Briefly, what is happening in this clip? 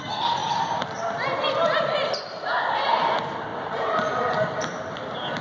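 Basketball game sound in a large gym: a ball bouncing on the hardwood court, with players and spectators calling out and chattering throughout.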